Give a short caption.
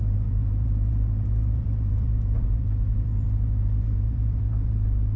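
Big truck's diesel engine running steadily, a constant low drone heard from inside the cab while driving.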